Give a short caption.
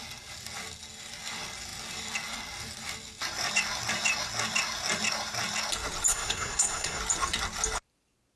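Old sugar grinder's mechanism turning, with continuous gear rattling and many sharp clicks.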